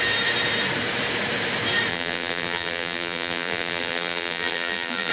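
High-speed rotary carving tool with a diamond burr running steadily: a high whine with a grinding hiss as the burr smooths down carved scales on a wooden .22 rifle stock.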